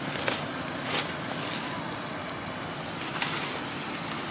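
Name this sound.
ambience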